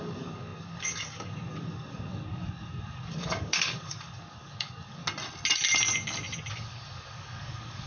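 A low, steady engine hum, with a few short scratchy clinks and rasps over it. The loudest come about four and six seconds in.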